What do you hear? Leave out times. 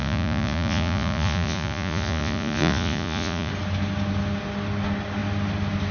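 Caterpillar 330D hydraulic excavator's diesel engine running steadily during demolition work.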